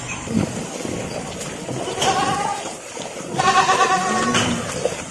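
Goats bleating faintly, twice: a short bleat a little under two and a half seconds in, then a longer one about a second later.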